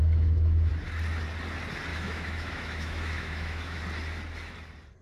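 A boat's motor running steadily with a low hum. About a second in, a rushing hiss joins it. Both cut off abruptly near the end, leaving only a faint background.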